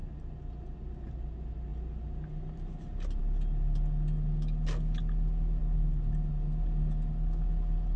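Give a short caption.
Car engine and road rumble while driving in city traffic.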